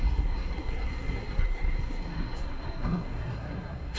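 Streetcar running on street track, heard from inside the driver's cab: a steady low rumble from the wheels and running gear with a faint high steady whine above it. It grows gradually quieter toward the end.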